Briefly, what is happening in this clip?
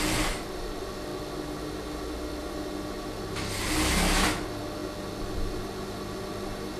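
Industrial single-needle lockstitch sewing machine sewing a seam in short runs.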